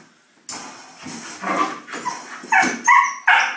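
Husky puppy barking and yipping in a quick run of short calls, loudest in the second half, after a scuffing noise about half a second in.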